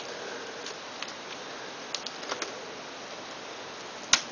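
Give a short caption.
Wire being twisted by hand around another wire: a few faint, scattered ticks and clicks over low room hiss.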